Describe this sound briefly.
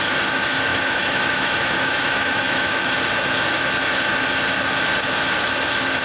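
Tesla coil running steadily while it drives a plasma discharge through low-pressure krypton in a glass chamber: an even electrical hum with a high whine.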